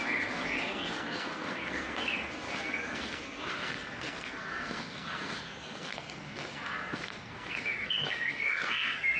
Soundscapes > Nature
📍 City Park, Rawa Mazowiecka 🔊 Peaceful Bird Chorus & Nature Walk 🌍 Poland
🎙️ Details: A unique recording of serene bird songs and natural ambience captured in City Park, Rawa Mazowiecka. This gentle soundscape takes you on a peaceful stroll through one of Poland's charming municipal parks, where local birds create a beautiful natural symphony among the trees and pathways.